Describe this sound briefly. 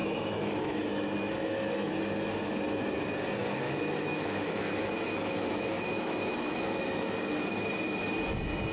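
Sound-art installation soundscape played over speakers.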